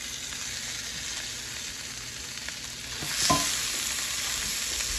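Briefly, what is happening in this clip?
Beef strips sizzling in an electric skillet, a steady hiss of frying, with scrapes and knocks from a utensil turning the meat in the pan several times.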